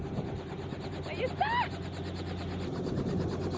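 A helicopter running on the pad, with a rapid, even beat that starts abruptly about a third of half a second in. A voice is heard briefly over it about one and a half seconds in.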